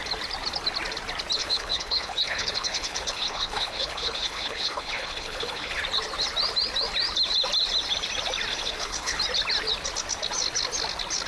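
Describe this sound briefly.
Small birds singing fast, chattering trilled phrases that come and go in bursts.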